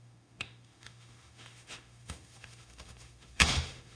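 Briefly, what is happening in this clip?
Separate scrapes, clicks and knocks of a brake caliper and a wrench being handled over an aluminium foil drip tray as the bleeder screw is worked loose.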